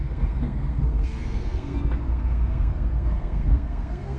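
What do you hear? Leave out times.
Electric forklift truck driving with a load.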